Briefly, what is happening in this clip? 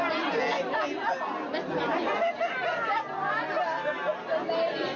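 Overlapping chatter of many people talking at once, with no break, as guests greet one another.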